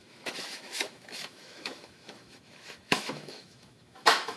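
A new serpentine belt being taken from its cardboard box and handled: scattered clicks, taps and rustles, with two sharper knocks in the second half, the louder one near the end.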